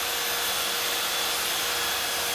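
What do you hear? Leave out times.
An electric drill drives a long screw into the wooden rudder blade, running steadily.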